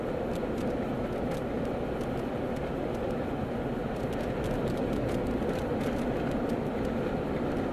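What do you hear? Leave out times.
Steady road and engine noise heard inside a moving car's cabin: a continuous low rumble of tyres and engine at street speed.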